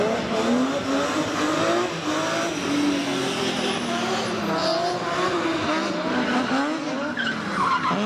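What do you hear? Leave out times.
BMW E36 coupé competition cars' engines revving hard, the pitch climbing and dropping over and over as the throttle is worked through the slalom, with tyres skidding on wet tarmac.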